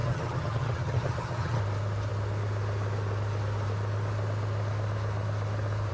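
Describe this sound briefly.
Crawler bulldozer's diesel engine running at a steady speed, heard from the operator's seat: a loud, constant low drone with no change in pitch.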